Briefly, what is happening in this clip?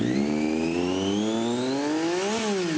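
Triumph Street Triple three-cylinder engine breathing through a Chain Reaction aftermarket exhaust. It idles steadily and is given a series of short throttle blips, each rising and falling back to idle.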